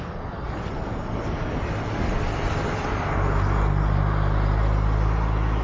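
A motor vehicle passing close by: engine hum and tyre noise build up, are loudest about three and a half to four and a half seconds in, and begin to ease near the end.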